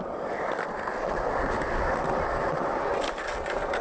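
Skateboard wheels rolling on smooth concrete, a steady rumble, broken by a few sharp clacks, the loudest about three seconds in.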